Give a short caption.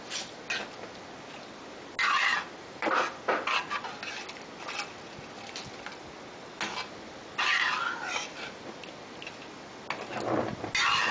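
A metal spoon scraping and knocking against a pan while boiled chana dal with spinach is poured in and stirred into a wet tomato gravy. Irregular scrapes and clinks, some sharp, with short pauses between strokes.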